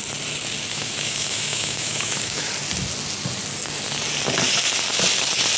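Venison steak with thinly sliced ginger and spring onion sizzling in hot oil in a frying pan, a steady sizzle that grows louder about four seconds in, with a few light clicks.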